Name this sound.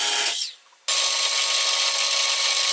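lathe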